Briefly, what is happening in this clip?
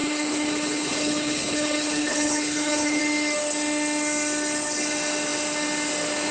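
Marble CNC router spindle running steadily with a high whine, its engraving bit carving a marble slab under a spray of coolant water, over a continuous hiss.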